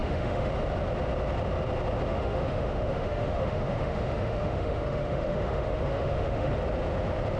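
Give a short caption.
Harley-Davidson Pan America's V-twin engine running at a steady pace while the bike is ridden, with a constant low rumble of riding noise and no changes in revs.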